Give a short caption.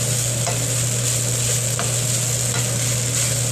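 Kimchi fried rice sizzling in a nonstick frying pan as a wooden spatula stirs and scrapes it, with occasional light ticks of the spatula on the pan, over a steady low hum.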